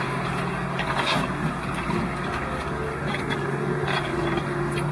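Low steady hum of a car idling, heard from inside the cabin, with a few faint clicks from eating.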